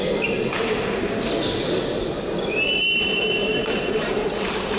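Indistinct chatter of players and spectators echoing in a large sports hall, with short high sneaker squeaks on the court. A single sharp slap about three and a half seconds in, a hand striking the peteca on the serve.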